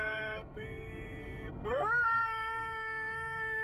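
A man singing solo in a high, strained voice, holding long drawn-out notes. The first note fades about half a second in, a softer held tone follows, and about two seconds in his voice swoops up into another loud, long-held note. Steady car road noise runs underneath inside the cabin.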